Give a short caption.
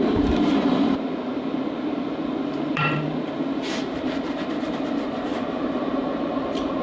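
Scattered sharp clicks and clinks of small TIG torch parts being handled as the torch is put together.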